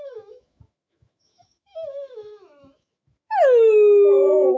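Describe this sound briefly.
Alaskan Malamute whining: three short cries that slide down in pitch, each louder than the one before.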